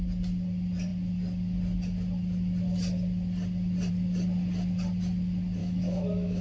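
Pencil scratching on paper in short, light strokes as hair is sketched, over a steady low hum.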